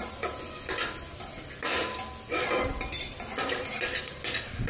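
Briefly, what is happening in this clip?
A metal spatula stirring and scraping onions frying in butter in a pressure cooker. It makes irregular scrapes against the pot's metal over a steady frying sizzle.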